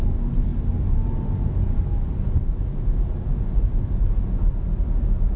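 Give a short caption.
Car on the move, heard from inside the cabin: a steady low rumble of engine and road noise, with faint tones shifting in pitch as it drives.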